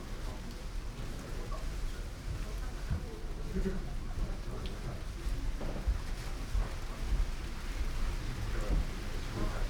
close to rain gutter, Nanzenji, Kyoto - raindrops on dry rock garden and kawara
Kyoto Prefecture, Japan, November 2014